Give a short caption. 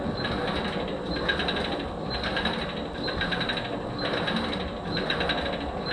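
Kayak paddle ergometer in steady use.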